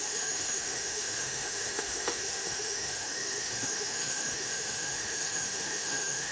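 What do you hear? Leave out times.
KitchenAid Artisan stand mixer running steadily, its motor giving a high, even whine as the beater mixes shortbread dough in the steel bowl.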